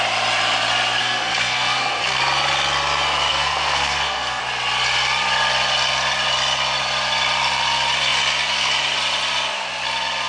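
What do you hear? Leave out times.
Kubota RTV1100 utility vehicle's three-cylinder diesel engine running as it climbs a steep rock slope, its note stepping up and down in pitch a few times.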